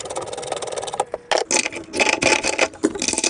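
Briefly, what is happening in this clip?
Rotted chrome sink drain pipes being unscrewed and pulled apart: repeated metallic clinks, rattles and scrapes of slip nuts and pipe sections, with metal pieces clattering into a plastic bucket.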